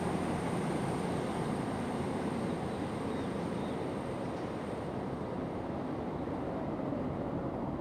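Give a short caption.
Train of open box freight wagons rolling past at speed: a steady, loud clatter and rumble of wheels over the track.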